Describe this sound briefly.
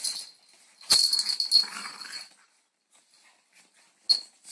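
French bulldogs play-fighting, the bell and tags on their collars jingling in irregular bursts, with dog noises mixed in.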